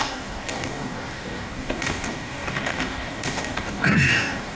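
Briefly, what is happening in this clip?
Computer keyboard typing in irregular runs of keystrokes with short pauses.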